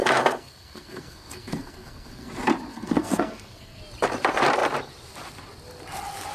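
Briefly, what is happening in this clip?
Wooden beehive box being set down and handled: irregular knocks, clicks and scrapes of wood, with rustling movement, over a faint steady high insect hum.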